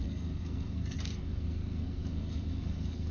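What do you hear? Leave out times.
Steady low rumble of a moving vehicle, with a faint click or two.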